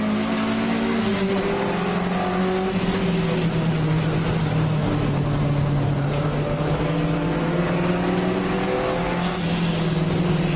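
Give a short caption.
Alfa Romeo 1750 GTV's twin-cam four-cylinder engine racing, heard from inside the cabin.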